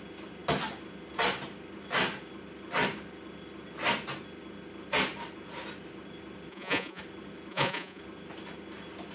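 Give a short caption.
A kitchen cleaver chopping cabbage leaves on a wooden cutting board.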